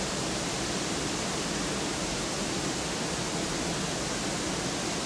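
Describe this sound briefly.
A large waterfall swollen with floodwater, rushing steadily as a dense, even wash of water noise.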